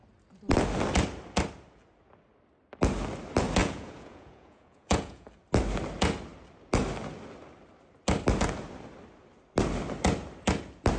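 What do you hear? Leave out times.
A 240-shot aerial firework cake firing in repeated volleys.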